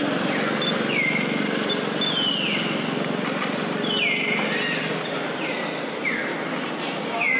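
Birds calling over and over, each call a quick whistle that falls and settles on a short held note, about one a second and sometimes overlapping, over a steady low background hum.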